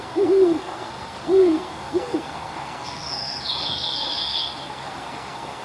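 Great horned owl hooting: a phrase of about five deep hoots in quick succession, the last two short and close together, within the first two and a half seconds.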